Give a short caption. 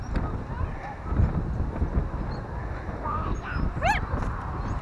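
Wind buffeting the microphone as a playground nest swing moves back and forth, with a few short high squeals now and then.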